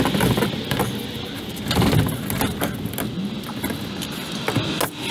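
Light clinks and rattles of work on a ladder as a trim piece is slid into place overhead and the worker steps down, with one sharp click about four and a half seconds in.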